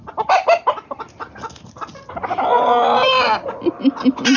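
Groninger Meeuw chickens clucking in a flurry of short calls. About halfway through comes one long drawn-out call, and near the end a run of four quick low clucks.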